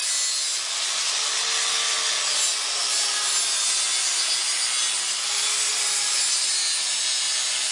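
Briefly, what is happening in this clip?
Angle grinder with a used flap disc grinding the inside of a Lodge cast iron skillet. The motor runs steadily with a rasping scrape, and its pitch sags and recovers several times as it is pressed into the iron.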